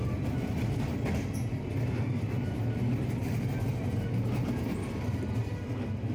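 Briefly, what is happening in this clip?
Dark-ride car rolling along its track, a steady low rumble.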